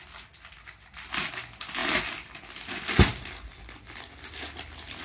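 Clear plastic packaging crinkling and rustling as a packed cloth suit is handled and slid out of its bag, with one short thump about three seconds in.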